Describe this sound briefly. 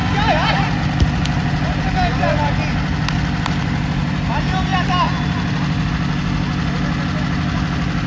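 Ball kicked on a football pitch, a few sharp thuds spread out.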